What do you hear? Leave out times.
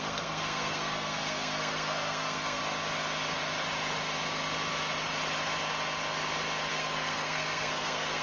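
Fire engine's motor running steadily at the fire scene.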